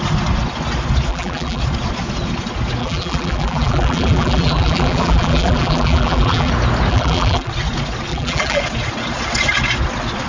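Paintbrush working spar varnish onto a bare driftwood board: a soft, wet swishing, with a few light clicks near the end.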